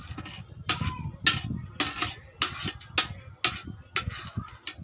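Close-miked eating of pancit noodles: chewing, with a spoon and fork scraping and clinking on a plate in a string of short strokes about twice a second.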